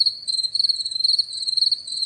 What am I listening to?
Soundscapes > Nature
Night Crickets 02
Crickets at night in the garden. You can combine 734665 - Lighting a candle + 734627 - Dried branches + 734628 - Wood logs + this one, and you will have a very nice camp fire. * No background noise. * No reverb nor echo. * Clean sound, close range. Recorded with Iphone or Thomann micro t.bone SC 420.
outdoors, stars, evening, tent, ambience, ambient, cowboy, firecamp, insects, camp, cricket, nature, windy, field, field-recording, slumber, sleep, garden, nocturnal, wind, long, crickets, spring, camping, summer, night, campsite, ambiance